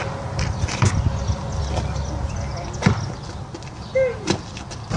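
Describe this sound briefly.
Basketball bouncing on a paved driveway.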